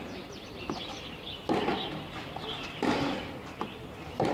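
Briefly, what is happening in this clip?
Tennis balls struck by rackets in a baseline rally on a clay court.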